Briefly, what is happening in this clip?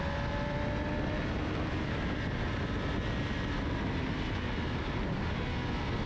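A 2007 Honda CBR1000RR Fireblade's inline-four engine at high revs on a track lap, its pitch dipping and climbing as the throttle is rolled off and on through corners, with a steady rush of wind and road noise.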